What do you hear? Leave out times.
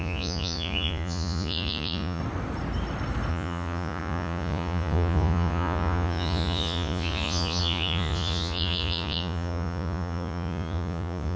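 Perched hummingbird singing.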